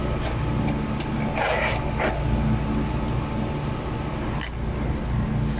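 Two short scraping sounds close together about one and a half seconds in, over a steady low hum, with a few faint clicks.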